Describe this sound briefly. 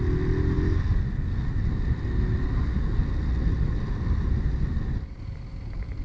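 Kawasaki Rouser 180 motorcycle running on the move, its engine under a heavy low rumble of wind on the microphone.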